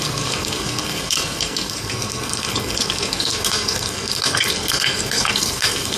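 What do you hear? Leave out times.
Sliced onions go into hot oil in a metal pot and fry with a steady sizzle and many small crackles.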